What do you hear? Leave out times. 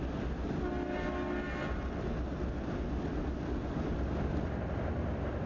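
Tugboat horns sounding short blasts over a steady low rumble.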